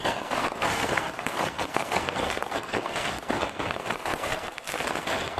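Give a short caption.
Fireworks going off in a dense, unbroken run of many overlapping bangs and crackles.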